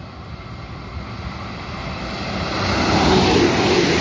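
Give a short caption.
A JR Central 313 series electric multiple unit approaching and passing through a station at speed.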